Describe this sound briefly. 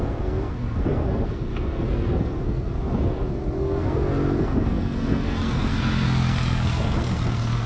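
Road traffic: motor vehicles running past, their engine note rising and falling as they come and go, over a steady rush of wind on the microphone.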